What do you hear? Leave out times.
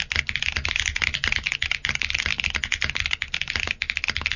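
Continuous fast typing on an Arc60 60% mechanical keyboard with lubed Zaku II switches, a dense clatter of keystrokes. It is heard in turn mounted on polycarbonate, POM and polypropylene plates, with brief breaks between the takes.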